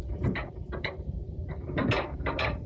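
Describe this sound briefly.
Mountain coaster sled running along its steel tube track, rattling and knocking irregularly over a steady low rumble.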